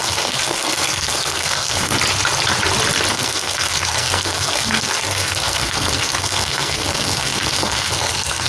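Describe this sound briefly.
Panko-breaded cuttlefish pieces deep-frying in oil in a pan, a dense, steady crackling sizzle over turned-down heat.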